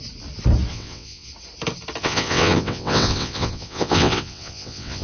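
Old, dry, glued-down linoleum being torn and broken up off a van floor. There is a knock about half a second in, then a run of cracking and tearing in the middle.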